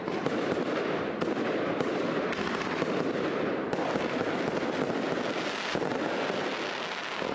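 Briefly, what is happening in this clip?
Cake firework barrage: a dense, unbroken run of launch shots and bursting effects with hardly a gap.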